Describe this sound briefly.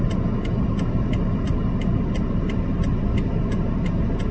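Car engine idling steadily.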